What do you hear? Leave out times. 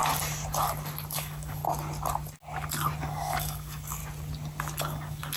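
Close-miked biting and chewing of a baked pepperoni puff roll: small crisp pastry crunches and mouth sounds, over a steady low hum.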